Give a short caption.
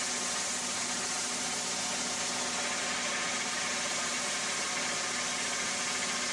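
Ultra-high-pressure water jet blasting old paint off steel plate: a steady hiss of the jet over the even, engine-like drone of the high-pressure pump unit.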